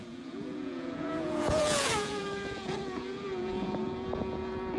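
Road-racing motorcycle passing at speed about two seconds in, its engine note dropping as the throttle is shut off for braking, with a sharp pop from the exhaust. Engine notes carry on steadily afterwards, with a couple more small pops near the end.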